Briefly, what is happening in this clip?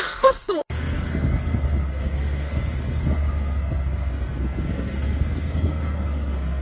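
A car driving slowly on a dirt track.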